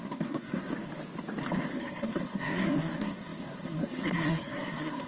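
Baitcasting reel being cranked and a small largemouth bass being landed by hand: soft, irregular clicks, patters and small splashes, with two brief high chirps, about one and a half seconds in and near the end.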